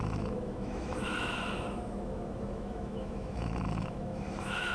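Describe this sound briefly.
A sleeping woman snoring through an open mouth.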